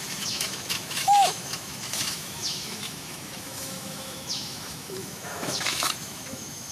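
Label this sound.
animal call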